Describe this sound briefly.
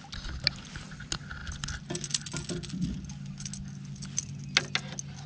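Rattling and clinking of a landing net and fishing tackle against the boat while a netted catfish is handled.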